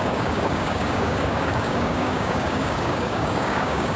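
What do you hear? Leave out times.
Wind buffeting the microphone over the steady running of a Can-Am XMR 1000 ATV's V-twin engine at riding speed, the engine note dipping and rising a couple of times.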